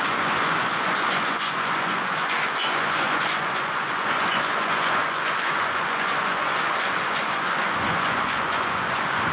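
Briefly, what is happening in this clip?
Heavy rain pouring steadily, with a dense crackle of drops striking hard surfaces close by.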